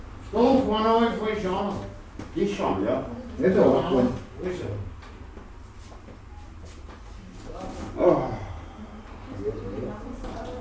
Kleinmünchen, Linz, Österreich - dauphinehof
dauphinehof, dauphinestr. 40. 4030 linz
Linz, Austria, 16 January 2015